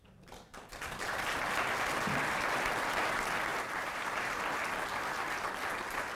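Audience applauding, rising about a second in and slowly tapering off.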